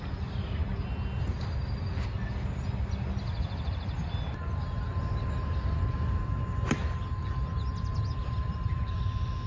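A sand wedge strikes a golf ball on a full approach shot: one sharp, crisp click about six and a half seconds in, over a steady low rumble of wind and distant background noise.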